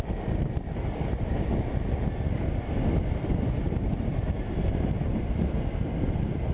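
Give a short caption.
Motorcycle riding at a steady cruise: heavy wind rush on the microphone over the running of a Yamaha DragStar Classic's V-twin engine.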